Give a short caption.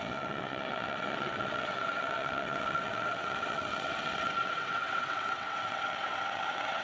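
Single-cylinder diesel engines of two-wheel walking tractors running under load as they pull rice-laden trailers, with a steady whine.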